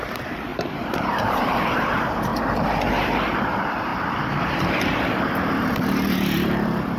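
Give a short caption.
Street ride on a Lime electric scooter.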